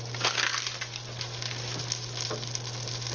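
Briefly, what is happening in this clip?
Rice and small pasta pieces sizzling and crackling as they brown in melted butter in a stainless steel saucepan, with a few louder rustles and a steady low hum underneath.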